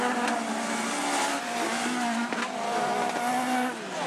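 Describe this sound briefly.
Several four-cylinder dirt-track race cars racing as a pack. Their engines overlap, each one rising and falling in pitch as it revs up and lifts off through the bends.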